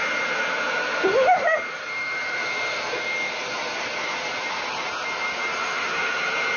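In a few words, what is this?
hair dryer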